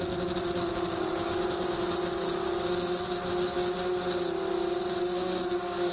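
Emax Nighthawk 250 racing quadcopter's motors and propellers whining steadily in flight, heard through its onboard camera, the pitch wavering slightly as the throttle changes.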